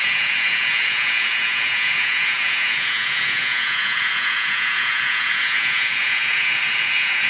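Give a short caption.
Oxy-fuel brazing torch burning with a steady hissing flame, played on the copper pipe of a refrigerator compressor.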